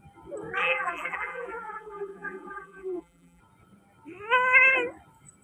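Turkish Angora cat yowling twice during mating: a long drawn-out call that sinks slightly in pitch, then a shorter call about a second later that rises and holds.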